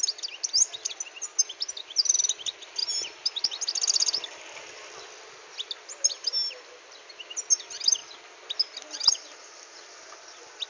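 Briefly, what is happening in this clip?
A wild-caught European goldfinch (chardonneret) singing in its cage: fast twittering runs of high, tinkling notes in three long spells.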